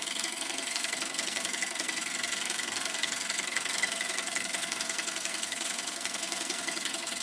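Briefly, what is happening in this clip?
Weeden No. 14 toy steam engine running steadily under steam: the small single-cylinder engine gives a continuous, even chuff and clatter as the flywheel spins.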